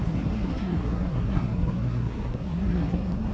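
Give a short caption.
Outboard motor of a small open powerboat running steadily at slow speed, a constant droning hum, with wind noise on the microphone.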